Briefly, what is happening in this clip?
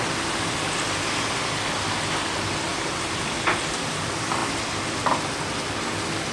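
Chicken pieces in sauce simmering in a frying pan, a steady bubbling hiss, with a few short clinks of the glass lid and a spoon against the pan as it is stirred.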